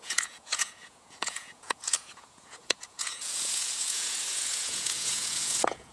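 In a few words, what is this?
campfire cooking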